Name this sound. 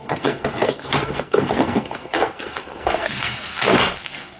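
plastic packaging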